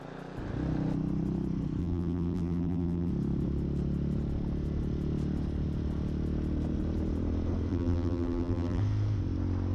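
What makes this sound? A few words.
motorcycle engine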